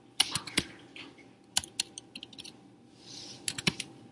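Typing on a computer keyboard: several short bursts of keystrokes.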